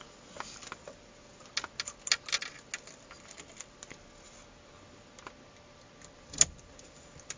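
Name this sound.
dashboard switches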